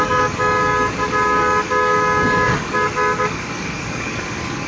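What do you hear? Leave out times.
Steady engine and road noise heard from inside a moving vehicle.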